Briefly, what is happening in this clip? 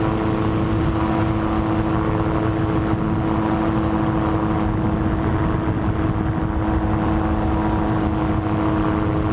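Gyrocopter's engine and propeller running steadily in level cruise flight, a loud, even drone whose pitch holds constant.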